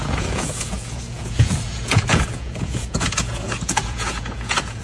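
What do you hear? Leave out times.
Plastic dashboard panel being pressed down into place, with several sharp clicks and knocks as its clips seat, over a steady low hum.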